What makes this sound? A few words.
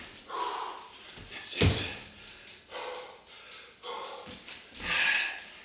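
burpees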